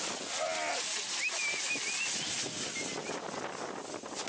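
A torito firework frame fizzing and crackling as it burns, giving a dense hiss full of sharp little pops. A few high, wavering calls rise over it in the first half.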